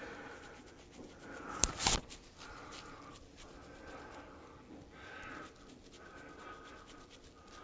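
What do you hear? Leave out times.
Solid Ice Cube pre-shave soap bar rubbed over beard stubble against the grain: faint, rapid scratchy strokes.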